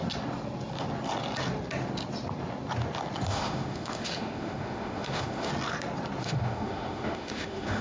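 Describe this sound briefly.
Kitchen knife slicing a bell pepper into thin strips, the blade tapping the cutting board in sharp, irregular clicks.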